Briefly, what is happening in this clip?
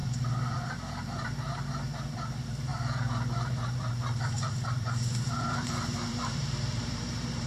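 Backyard chickens calling in a coop.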